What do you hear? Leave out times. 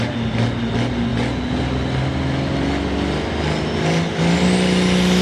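John Deere 4430 hot farm pulling tractor's turbocharged diesel engine under full throttle, dragging the weight-transfer sled.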